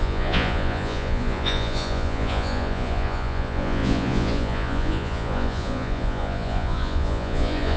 cologne, stadtgarten, soundmap, restaurant
stereofeldaufnahmen im september 07 mittags
project: klang raum garten/ sound in public spaces - in & outdoor nearfield recordings